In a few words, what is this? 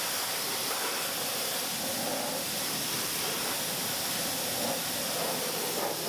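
pressure washer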